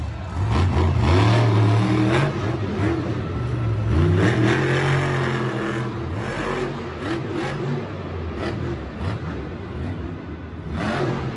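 Monster truck engines revving hard, their pitch climbing and falling in repeated surges: a strong burst about half a second in, another about three and a half seconds in, and a smaller one near the end. They are supercharged V8s, run in an echoing covered stadium.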